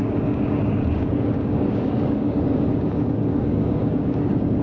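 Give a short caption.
Steady drone inside a highway coach cruising on an expressway: a constant engine hum under tyre and road noise.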